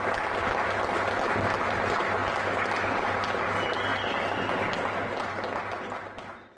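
Audience applauding steadily, the clapping fading out near the end as the recording ends.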